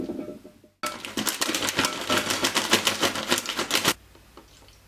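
Large granola clusters poured from a plastic bag into a stoneware bowl: a dense rattle of many rapid clicks lasting about three seconds, which stops abruptly. Just before it, a short duller tumble of blueberries being tipped into the bowl.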